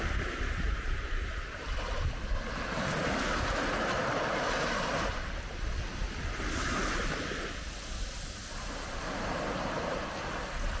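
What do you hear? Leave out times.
Calm Mediterranean sea waves washing onto a sandy beach.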